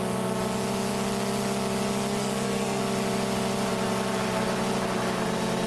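DJI quadcopter's electric motors and propellers, heard from the onboard camera, giving a steady multi-toned whine; the pitch shifts near the end as the motor speeds change.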